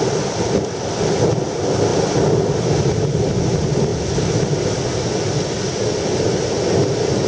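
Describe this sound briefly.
Long rolling thunder from a severe thunderstorm.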